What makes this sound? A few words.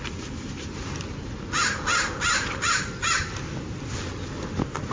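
crow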